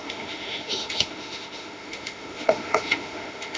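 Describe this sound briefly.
Scattered small clicks and taps over quiet room tone.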